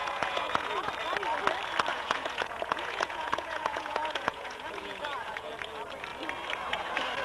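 Football stadium crowd: many voices talking and calling at once, with scattered claps.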